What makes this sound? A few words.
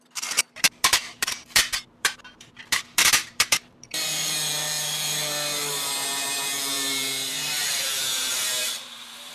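angle grinder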